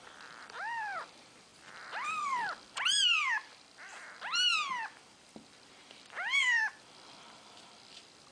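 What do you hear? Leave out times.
Four-day-old Maine Coon kittens mewing.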